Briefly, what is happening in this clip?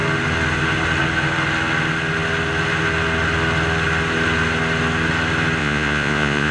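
Airboat engine and propeller running steadily at cruising speed, an even drone that holds its pitch throughout.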